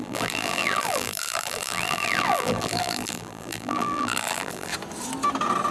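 Japanese ticket vending machine printing and dispensing a ticket: clicking and whirring mechanism. It is joined by two whistle-like tones, each rising briefly and then sliding steeply down, about a second and a half apart.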